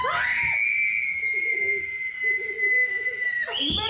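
A child's long, high-pitched scream, held on one pitch for about three seconds and breaking off near the end.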